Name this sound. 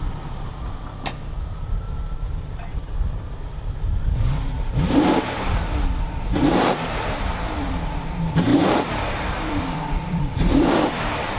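car engine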